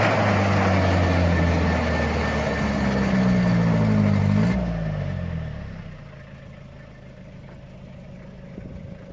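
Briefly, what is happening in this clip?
Toyota Hilux 2.8 four-cylinder diesel engine revving up and down several times under load as the pickup, stuck with its rear wheel dug into loose sand, tries to pull out.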